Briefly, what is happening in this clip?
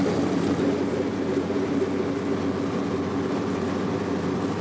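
Piston engines and propellers of a Bushmaster 2000 Trimotor droning steadily in flight, heard from inside the cabin with a hiss of rushing air.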